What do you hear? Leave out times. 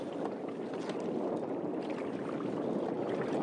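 Small water chop lapping and slapping against the fiberglass hull of a drifting skiff: a steady splashing wash with a few small sharp slaps now and then.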